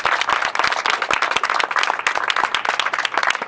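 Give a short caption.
Audience applauding.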